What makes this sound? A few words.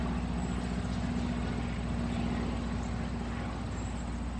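propeller aircraft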